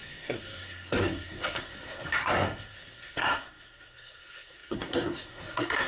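Thin wooden boards being handled and set down on a table saw's cast-iron top: a few separate wooden knocks, the loudest about two and a half seconds in, then a run of lighter clatters near the end.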